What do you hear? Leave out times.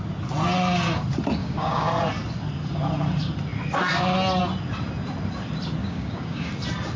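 Farmyard fowl calling.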